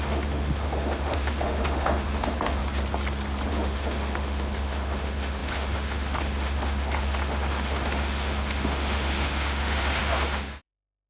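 A burning barn: the big fire crackling, a steady rushing noise full of sharp pops and snaps.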